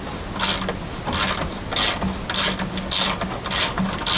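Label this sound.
ratchet wrench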